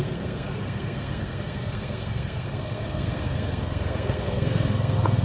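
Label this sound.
motor vehicle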